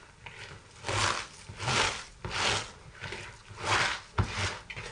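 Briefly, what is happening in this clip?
Hands squeezing and kneading shredded raw cabbage, beetroot, carrot and apple in a plastic bowl.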